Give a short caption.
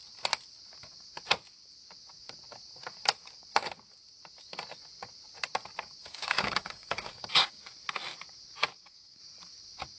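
Metal tip of a chainsaw combination tool prying and picking at a staple on a hard clear plastic bar cover.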